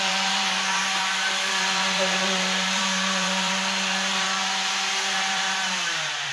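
Corded electric hand sander running against a plastered wall: a steady motor hum over a gritty sanding hiss. About five and a half seconds in, the hum falls in pitch and fades as the motor winds down.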